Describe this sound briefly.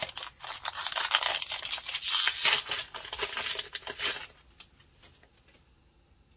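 Foil wrapper of a Pokémon TCG booster pack crinkling and tearing as the pack is taken from the box and ripped open.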